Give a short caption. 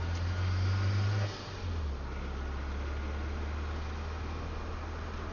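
Nissan Micra turbo engine running at low revs with road noise, heard from inside the cabin while driving.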